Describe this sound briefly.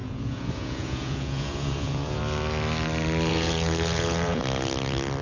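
Sport motorcycles lapping a circuit, their engines revving up and down through the gears as they ride past.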